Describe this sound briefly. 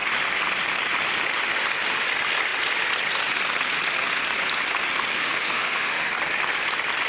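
Audience applauding.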